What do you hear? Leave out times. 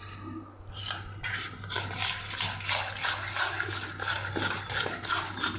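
A hand beating dhokla batter in a steel bowl.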